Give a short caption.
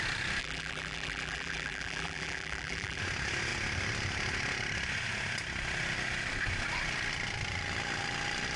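Racing kart engine running at speed, heard up close from the kart itself.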